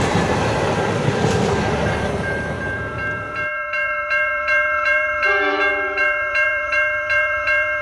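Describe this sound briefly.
Passenger carriages rolling past, with steady wheel-on-rail noise.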